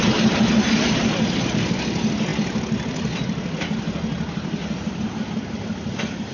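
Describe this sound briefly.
Bangladesh Railway metre-gauge diesel locomotive no. 2314 pulling a local train out of the station.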